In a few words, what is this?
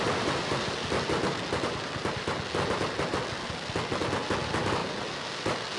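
fireworks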